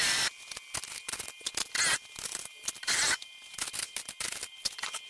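Several short bursts of harsh scraping, a few times a second apart, some with a thin wavering squeal: a tool working against metal.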